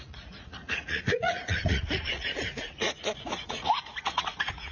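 Laughter, growing louder about half a second in and dying down near the end.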